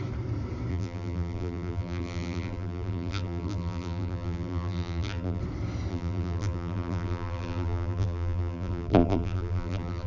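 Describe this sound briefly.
Eating with a knife and fork from a paper plate: cutlery clicking and scraping against the plate, with chewing, over a steady low hum.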